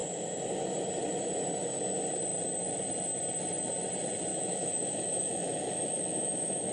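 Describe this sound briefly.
Turbine utility helicopter with a two-bladed main rotor running on the ground, rotors turning: a steady din of turbine and rotor. Over it a thin high whine slowly rises in pitch.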